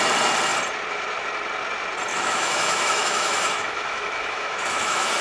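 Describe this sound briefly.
Pillar drill running with its twist drill spinning free.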